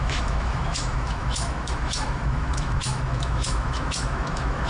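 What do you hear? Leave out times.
Irregular light clicks and ticks as a small metal swivel and crimp sleeve are handled and threaded onto heavy monofilament leader, over a low steady background rumble.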